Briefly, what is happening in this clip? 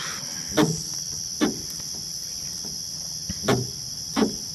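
Steady night chorus of crickets. Over it come about seven short, low knocks at irregular intervals while a hooked armado catfish is handled and unhooked.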